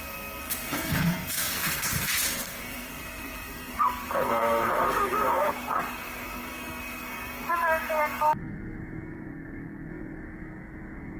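Short bursts of radio voice traffic from scanners, played through small speakers and sounding thin and narrow, preceded by a few sharp clicks. Near the end the sound drops abruptly to a dull steady hum.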